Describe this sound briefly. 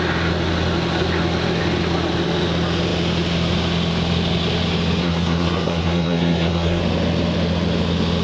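Piper Cherokee 140's four-cylinder piston engine and propeller running steadily, heard inside the cabin as a loud, even drone.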